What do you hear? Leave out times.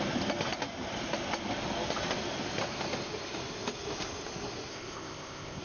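HSB 99 7232, a metre-gauge 2-10-2T steam tank locomotive, running past under steam with its train, growing louder as it nears.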